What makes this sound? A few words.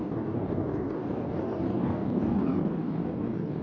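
rocket engine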